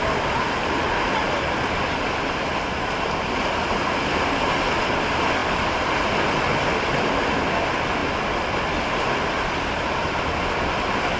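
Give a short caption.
Steady rush of pumped water flowing down an open wild-river water-slide channel, with no rhythm or distinct events.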